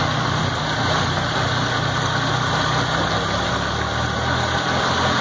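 Yamaha F250 V6 four-stroke outboard, cowling off, idling steadily in forward gear with the propeller churning the water. It is running on all cylinders again after water was flushed out of its fuel injection system.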